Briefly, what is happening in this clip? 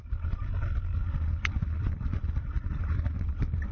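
Off-road vehicle's engine running steadily as it drives over a rough, rutted dirt track, a constant low rumble with rattles and knocks from the bumpy ground.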